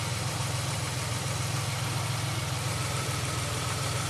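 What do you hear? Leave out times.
A 3.4-litre GM 3400 SFI V6 idling steadily at about 740 rpm with cylinder 3 misfiring intermittently. A known-good replacement injector has not cured the miss, and the owner suspects wiring or low compression.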